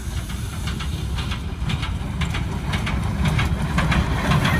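Passenger train approaching along the track: a low rumble with wheels clicking over the rail joints, growing louder as it nears.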